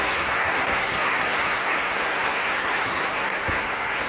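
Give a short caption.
Audience applauding in a reverberant hall.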